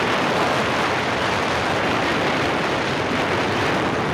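Loud, steady roar of a vehicle driving over a rough dirt road, with wind buffeting the microphone.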